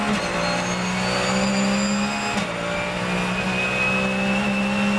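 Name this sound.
race car engine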